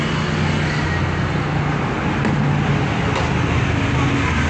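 Street traffic noise with a motor vehicle's engine running steadily, and two sharp clicks about a second apart near the middle.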